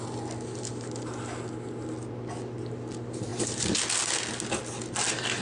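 A sheet of tracing paper rustling and crinkling in irregular bursts as it is lifted and handled, starting about three and a half seconds in. Before that there is only faint pencil-on-paper tracing.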